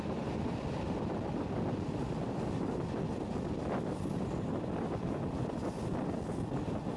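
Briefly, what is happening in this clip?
A train hauled by a Class 37 diesel locomotive, heard from an open carriage window: a steady rush and rumble of the running train, with wind buffeting the microphone.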